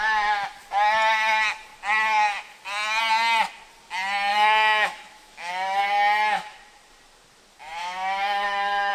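A newborn Highland calf bawling seven times, each call drawn out for about a second, the first six in quick succession and the last after a short pause. This is the distress call of a calf that has just been caught and held by hand.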